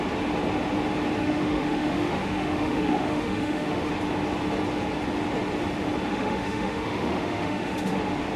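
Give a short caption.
313 series 1100 subseries electric train running along the line.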